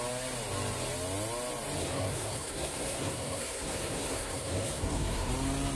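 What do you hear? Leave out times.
Two-stroke gasoline chainsaw cutting into a large trembesi (rain tree) log. Its engine note keeps rising and dipping as the chain bites into the wood.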